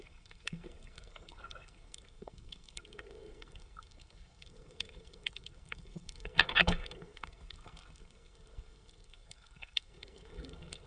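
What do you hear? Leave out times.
Underwater sound picked up by a camera submerged on a shallow coral reef.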